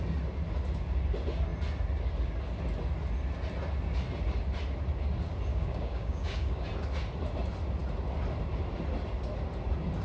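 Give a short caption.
Electric train running along the track, heard from inside the driver's cab: a steady low rumble of wheels on rail, with scattered clicks and knocks from the wheels and rail joints.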